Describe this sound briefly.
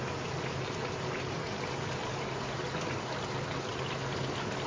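Chicken masala in a thin yogurt gravy simmering and sizzling in a frying pan, a steady bubbling hiss.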